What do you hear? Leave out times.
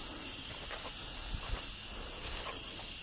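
A steady, high-pitched chorus of night insects, several unbroken trilling bands held at the same pitch, with soft, irregular footfalls and rustles on the ground below it.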